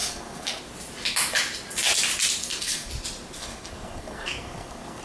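A quick series of sharp clicks and crackles as hands handle and work open a small plastic item, with a faint, intermittent purr-like hum underneath.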